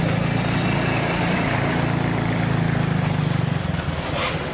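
Heavy trucks' diesel engines running nearby in a steady low drone. About four seconds in, the sound changes to a more throbbing, pulsing engine note.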